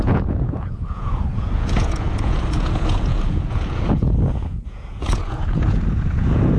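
Wind buffeting the camera's microphone as a mountain bike rides fast down a dry dirt trail, with tyre noise and scattered sharp knocks and rattles from the bike. The noise dips briefly about four and a half seconds in, then a sharp knock follows.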